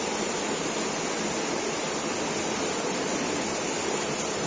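Steady outdoor background noise: an even rushing hiss with a constant high-pitched band over it, and no distinct sounds.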